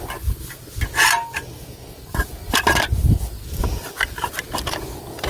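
Red manual caulking gun being loaded and worked: the plunger rod is slid back, a tube of construction adhesive is seated in the metal frame, and the trigger is squeezed. This gives separate metal clicks and rattles, loudest a little past halfway, then a run of lighter clicks.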